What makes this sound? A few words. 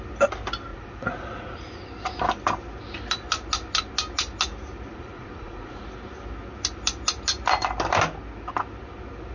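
metal parts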